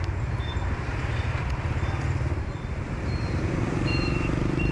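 Road and wind noise from riding a Honda Vision scooter in city traffic. Short, evenly spaced beeps sound throughout and change to a lower pitch about three seconds in.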